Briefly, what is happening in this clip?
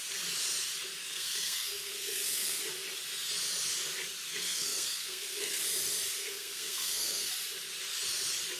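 Airbrush spraying gray base-coat paint.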